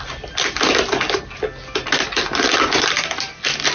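Mouth sounds of chewing a soft, chewy fruit toffee: irregular small wet clicks and smacks.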